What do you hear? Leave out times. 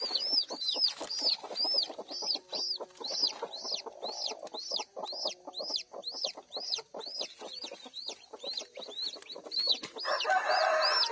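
A broody kampung hen clucking low while hands reach under her in the straw nest.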